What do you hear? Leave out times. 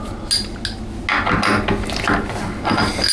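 Metal engine parts being handled and set down on a workbench.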